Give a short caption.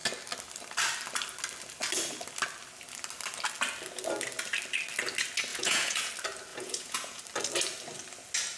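Egg sizzling in a nonstick frying pan while a metal spoon scrapes and taps against the pan.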